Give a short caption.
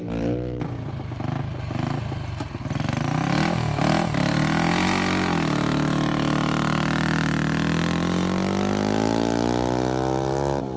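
Land speed race car engines running hard on the salt course.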